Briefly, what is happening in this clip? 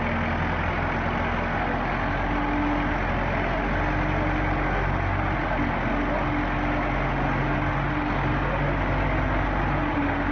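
Kubota farm tractor's diesel engine running at low speed.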